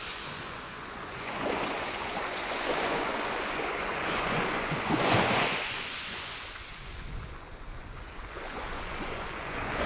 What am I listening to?
Soundscapes > Nature
250814 083954 PH Tingloy lagoon atmosphere binaural
Tingloy lagoon beach atmosphere (binaural, please use headset for 3D effects). I made this recording in the morning, at a small beach, near a place called The Lagoon by the inhabitants, on the western coast of Tingloy, a small island in Batangas Province, in the Philippines. One can hear gentle waves and wavelets lapping the shore, and some birds in the background. Recorded in August 2025 with a Zoom H5studio and Ohrwurm 3D binaural microphones. Fade in/out and high pass filter at 60Hz -6dB/oct applied in Audacity. (If you want to use this sound as a mono audio file, you may have to delete one channel to avoid phase issues).
ambience, atmosphere, island, sea, seaside, Tingloy